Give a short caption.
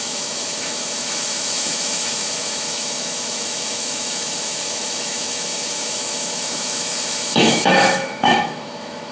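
Handheld plasma cutter cutting through thick-walled rectangular steel tubing.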